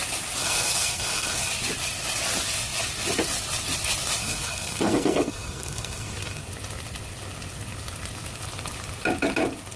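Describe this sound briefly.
Potatoes, pointed gourd and onions frying and sizzling in hot oil in a pressure cooker as they are stirred with a silicone spatula, with a few short knocks of the spatula against the pot.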